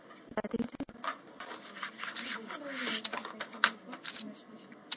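Playing cards being gathered and slid off a felt table by hand: papery scrapes and a scatter of sharp clicks, with faint voices behind.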